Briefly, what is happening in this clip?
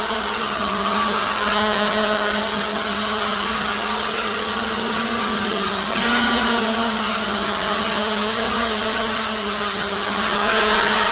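JJRC X1 quadcopter's motors and propellers buzzing in flight, a steady many-toned drone.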